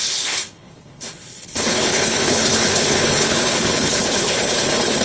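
A short hiss of air, a brief pause, then a Stuart triple expansion model engine running steadily on compressed air from about one and a half seconds in, with fast, even exhaust beats. Its valve gear has just been retimed so that it runs the same in both directions.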